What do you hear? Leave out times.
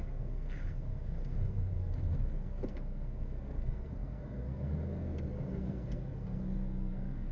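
Fiat Tipo 1.9 TD's four-cylinder turbodiesel engine running as the car drives on a snowy road, heard from inside the cabin.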